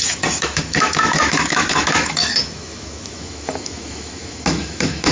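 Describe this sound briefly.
Eggs beaten with a metal utensil in a bowl.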